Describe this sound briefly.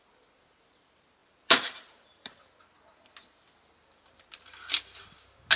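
A 110 lb pistol crossbow firing a bolt.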